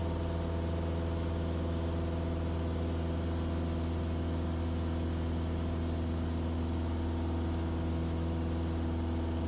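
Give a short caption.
Cessna 172S's four-cylinder Lycoming engine and propeller droning steadily at climb power, heard inside the cabin.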